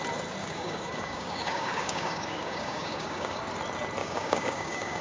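RC rock crawler climbing a rock face: scattered clicks and knocks of its tyres and chassis on the rock over a steady hiss.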